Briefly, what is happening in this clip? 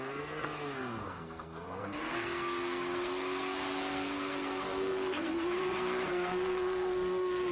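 Car engines revved hard during burnouts, the rear tyres spinning and squealing on pavement; the revs climb and dip.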